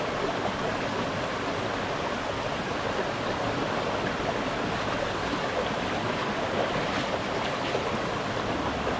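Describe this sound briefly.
Rushing water of a hillside stream, a steady even rush.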